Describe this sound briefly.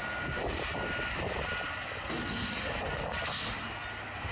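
Front-loader garbage truck backing up.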